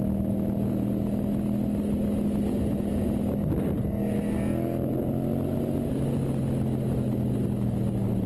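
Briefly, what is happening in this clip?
Motorcycle engine running hard at high revs, loud and continuous, its pitch dropping sharply and climbing again a few times.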